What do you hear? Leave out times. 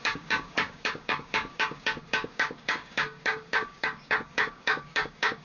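Hand work in a village kitchen.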